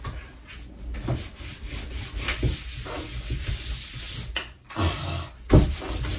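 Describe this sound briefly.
A painted canvas being pressed and rubbed against a wooden door as it is fixed in place: a steady scraping with several knocks.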